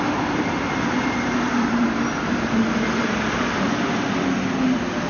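Red double-deck regional train rolling across a steel arch railway bridge: a steady, loud rumble with a faint low hum, fading near the end.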